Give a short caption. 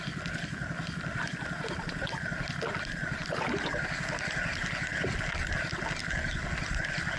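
Steady whirring of an ultralight spinning reel being cranked on a retrieve.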